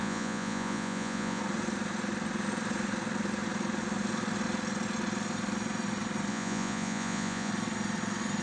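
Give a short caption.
Heavy diesel engines of an excavator and a tipper truck running steadily.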